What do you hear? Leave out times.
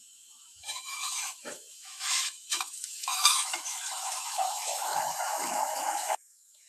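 A paratha frying in ghee on a tawa, pressed and moved with steel tongs.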